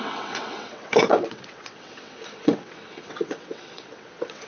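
Handling noise as the sewing machine motor's housing and screwdrivers are picked up and moved on the workbench: a brief rustle, a sharp clatter about a second in, then several light knocks and clicks.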